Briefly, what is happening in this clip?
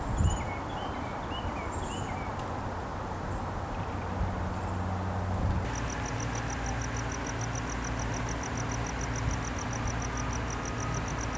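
Outdoor ambience: short bird-like chirps over a low steady hum.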